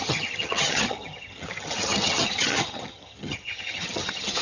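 A shovel digging into dry dirt: several separate strokes, each a scrape of the blade into the soil and a scatter of thrown earth.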